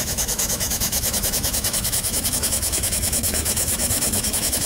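Red crayon scribbling on workbook paper, faint and quick back-and-forth strokes repeating several times a second as it shades in a drawing.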